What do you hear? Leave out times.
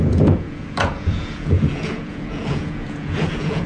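Heavy steel three-jaw lathe chuck being worked loose and lifted off the lathe spindle.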